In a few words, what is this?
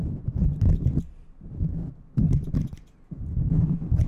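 microphone cover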